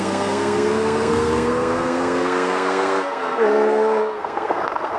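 Porsche Cayman accelerating hard away through the gears: the engine pitch climbs steadily, drops with an upshift right at the start and another about three seconds in, then the sound fades as the car gets farther away.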